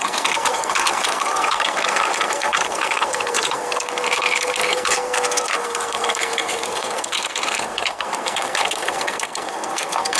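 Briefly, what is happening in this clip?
Light, irregular clicking and tapping of thin plastic being handled: the cut flaps of a blue plastic barrel being flexed and bent outward.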